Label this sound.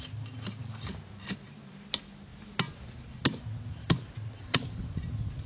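bamboo strip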